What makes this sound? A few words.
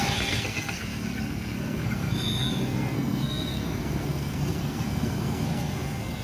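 train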